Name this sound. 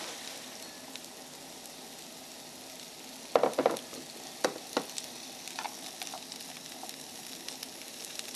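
frying pan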